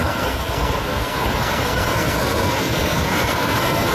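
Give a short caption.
Pacific Ocean surf: waves breaking and washing in a steady rushing hiss.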